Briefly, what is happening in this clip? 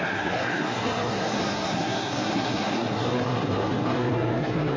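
A Boeing 747-436's four Rolls-Royce RB211 turbofans at take-off climb power as the jet passes overhead and moves away. The jet noise is loud and steady.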